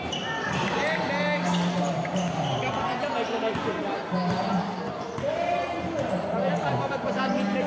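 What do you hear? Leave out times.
A basketball dribbled and bouncing on a concrete court, over players and onlookers calling out, with a low hum that comes and goes.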